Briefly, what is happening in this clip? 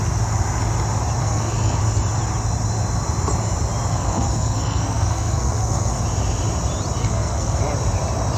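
Steady dawn chorus of insects, a continuous high chirring with no breaks, over a low steady hum.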